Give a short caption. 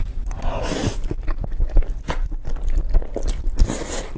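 Close-miked eating of thick noodles in dark sauce: wet chewing throughout, broken several times by long slurps as strands are sucked in.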